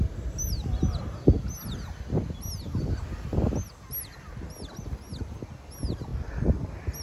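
Smooth-coated otters squeaking: a string of short, high, arching chirps, about two a second, over wind rumble on the microphone.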